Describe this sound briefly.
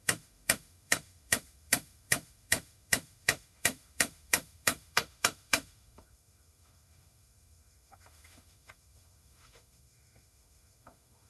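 Sharp striking blows: a few scattered strikes.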